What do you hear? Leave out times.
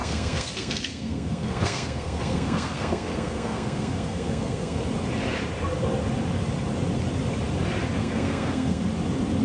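A black bear, hit by a bow shot and out of sight in the woods, giving its death moan.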